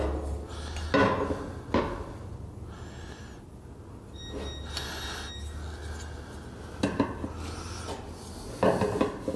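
A metal speed square and a marker worked against a bent sheet-metal trim piece while marking a cut line: a few light clicks of metal on metal, with faint rubbing and scratching between them over a steady low hum.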